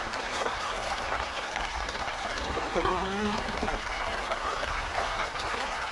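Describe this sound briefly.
Shallow water trickling steadily through a muddy field ditch, an even continuous flow.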